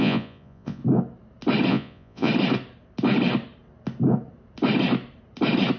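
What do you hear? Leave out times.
DIY sampler built around the ISD1820 record/playback chip, its four-step sequencer retriggering a short recorded sample over and over.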